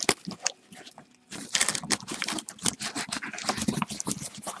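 Cardboard boxes scraping and knocking against each other as one is worked out of a tightly packed cardboard case: irregular rubbing and light taps, with a short lull about a second in before the scraping picks up again.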